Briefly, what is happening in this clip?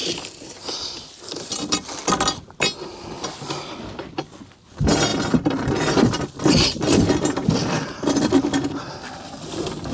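ACIQ air handler's sheet-metal cabinet being shoved and shifted into position by hand: irregular metallic clunks, clinks and scraping, with a few sharp knocks.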